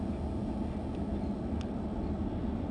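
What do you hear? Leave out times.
Manifest freight train of tank cars, covered hoppers and boxcars rolling past with a steady rumble of wheels on rail.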